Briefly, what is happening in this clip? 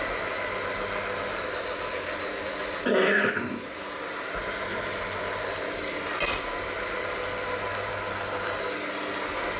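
Electric hand mixer running steadily with its beaters in a stainless steel bowl of batter, with a few sharp clacks of the beaters against the bowl.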